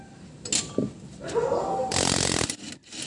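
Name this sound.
impact wrench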